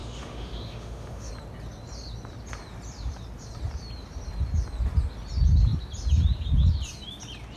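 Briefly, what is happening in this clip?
Many small birds chirping continuously in quick, overlapping high chirps, over a steady low rumble.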